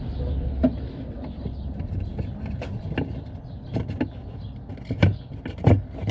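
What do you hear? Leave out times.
Irregular clicks, knocks and scraping of hands working against the plastic panels and wiring of a camper's cassette toilet compartment while pushing a fuse back into its holder, with a few louder knocks.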